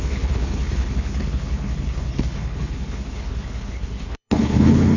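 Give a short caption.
Two classic-car V8 engines one after the other. First a low, steady rumble that grows louder as the car rolls closer.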